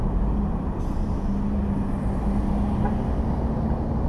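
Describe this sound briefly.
Steady road and traffic noise of a car driving city streets.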